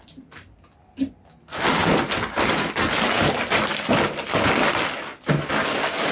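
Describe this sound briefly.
Plastic courier bag crinkling and rustling as a package is unwrapped.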